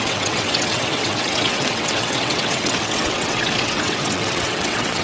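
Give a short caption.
Water trickling and pouring steadily in a small homemade tabletop waterfall, running down over a Shiva lingam into cut plastic bottles.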